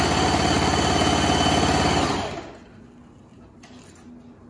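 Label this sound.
sewing machine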